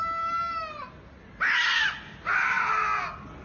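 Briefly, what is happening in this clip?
Domestic cats yowling at each other in a fight: four long, wavering calls.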